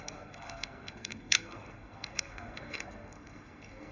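Qiyi silver mirror cube being turned by hand: a run of quick clicks as its plastic layers turn and snap into place, with one sharp, louder click about one and a half seconds in.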